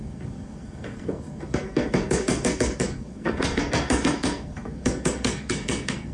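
A small handheld mesh sieve being tapped to sift flour into a mixing bowl: quick light taps, several a second, in three runs.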